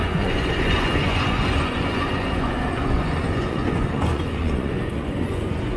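Small train of open passenger carriages rolling past, its wheels running on the rails in a steady rumble.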